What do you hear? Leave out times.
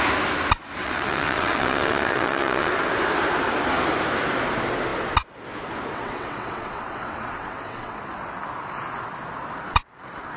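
Jet engine roar from an Alitalia Boeing 777 rolling along the runway.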